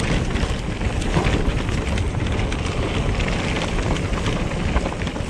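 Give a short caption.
Mountain bike descending fast on a dirt trail: wind rushing over the microphone and a steady rumble of tyres on dirt, with scattered clicks and knocks from the bike over the rough ground.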